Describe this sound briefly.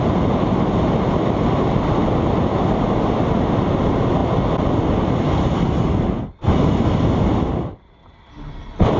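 Hot-air balloon's propane burner firing directly overhead in a series of blasts.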